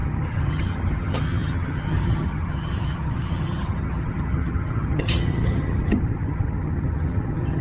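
A steady low rumble with a few sharp metallic clicks, the strongest about five seconds in, as a metal hose clamp and a rubber hose connector are worked onto a chrome faucet spout.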